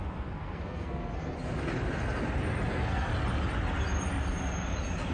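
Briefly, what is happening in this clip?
Waterfront ambience.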